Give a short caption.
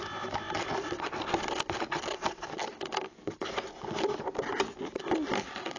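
Irregular clicks, knocks and rustling close to the microphone of a small RC plane's onboard camera.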